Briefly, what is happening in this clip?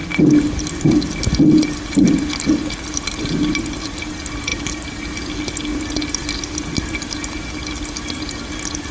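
Doburoku rice mash fermenting vigorously, picked up close to a microphone: irregular small pops and fizzing as carbon dioxide bubbles break at the surface, the sign of lively yeast fermentation.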